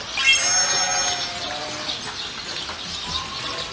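Sheep bleating faintly: one drawn-out bleat starting about half a second in and lasting about a second, then a fainter short call near the end.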